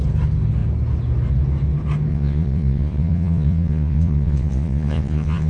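Several dogs playing rough together, making dog vocal sounds, with short sharp sounds scattered through and a steady low hum underneath.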